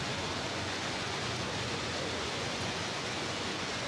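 Steady, even rushing noise of outdoor ambience in wet weather, with no change in level. No crossing bell and no train can be heard.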